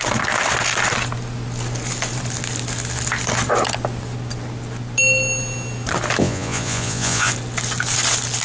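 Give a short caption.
Packaging being unwrapped by hand, crinkling and rustling in irregular crackly handfuls throughout.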